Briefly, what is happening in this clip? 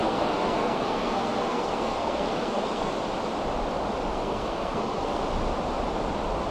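Pacific Ocean surf breaking continuously in strong wind: a steady wash of waves with no single crash standing out, and wind buffeting the microphone.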